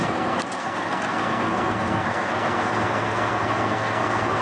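AEC Regal IV RF bus's underfloor diesel engine running steadily while the bus is under way, heard from inside the cab with road noise; a single sharp knock about half a second in.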